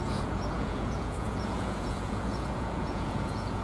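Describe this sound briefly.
Heritage train with a steam locomotive moving slowly, a steady low rumble without distinct exhaust beats.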